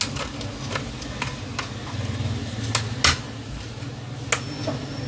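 Sharp, irregular clicks and snaps as the back cover of a Samsung Galaxy Tab A 10.1 is pried open along its seam with an opening tool, the case clips popping loose one after another. The loudest snap comes a little over two and a half seconds in.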